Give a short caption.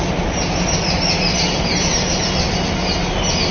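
Small birds chirping in a quick high twittering run over a steady low hum.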